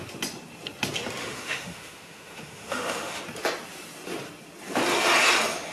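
Small Lego plastic pieces clicking and clattering on a hard countertop as they are tipped out of their bag and picked over. A longer rustling stretch comes about four and a half seconds in.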